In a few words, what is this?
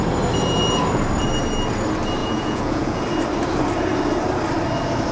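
reversing alarm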